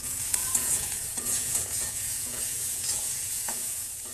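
Grated carrot, onion and aromatics sizzling in oil in a metal kadai while a spatula stirs and scrapes through them, with a few short clicks of the spatula against the pan, the sharpest right at the start.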